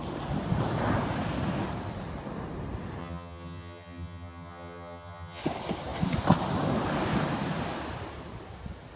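Sea surf on a sandy beach: small waves break and wash up the sand, the surf swelling about half a second in and again about five and a half seconds in, then fading near the end. Wind buffets the microphone.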